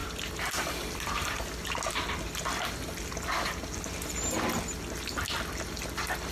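Canned whole San Marzano tomatoes being crushed by hand in a plastic bowl: irregular wet squelches and drips of juice as the fingers squeeze them apart.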